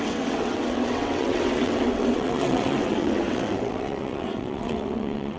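A pack of street stock race cars running at speed around a dirt oval, many engines sounding together. The sound eases off slightly in the last couple of seconds.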